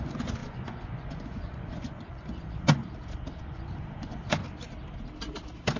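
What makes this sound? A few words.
power tool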